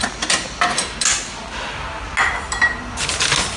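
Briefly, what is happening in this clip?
A steel wok with a little oil in it on the stove: scattered sharp clicks and light metal knocks, about a dozen, as it is handled, over a low steady rumble.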